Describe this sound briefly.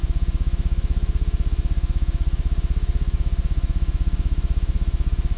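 Steady low electrical hum with a fast, even pulsing buzz, unchanging throughout.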